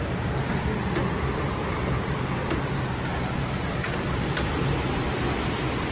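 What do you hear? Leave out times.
Steady rushing background noise with a low hum underneath, broken by a few small clicks.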